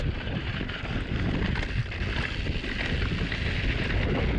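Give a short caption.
Wind buffeting an action camera's microphone and knobby tyres rolling over dirt and rocks as a mountain bike rides down rough singletrack, with frequent knocks and clatter from the bike over bumps.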